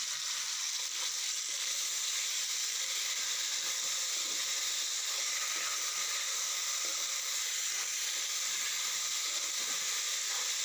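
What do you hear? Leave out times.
Marinated chicken pieces sizzling as they fry in hot oil in a kadai: a steady hiss, with faint knocks now and then.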